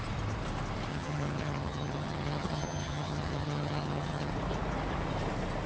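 John Deere 350G excavator's diesel engine running loudly and steadily as the machine travels on its crawler tracks close by.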